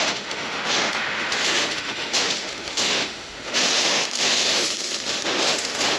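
Shingle pebbles crackling and hissing in irregular surges, the longest about four seconds in, with no steady rhythm.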